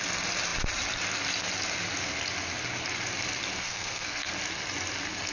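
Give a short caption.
Marinated seer fish steaks sizzling steadily as they shallow-fry in oil on a non-stick tawa. Four sharp knocks stand out over the sizzle.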